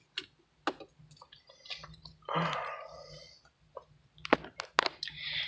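Scattered sharp clicks, two of the strongest close together near the end, with soft rustling in the middle and at the close, over a faint low hum.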